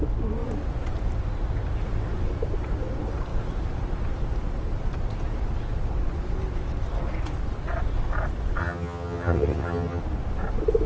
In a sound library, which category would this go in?
Soundscapes > Urban